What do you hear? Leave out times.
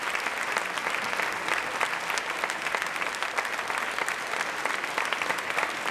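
A theatre audience applauding.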